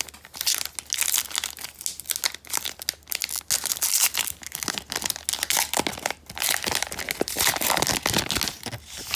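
Plastic trading-card pack wrapper crinkling and tearing as it is opened: a dense, irregular run of crackles.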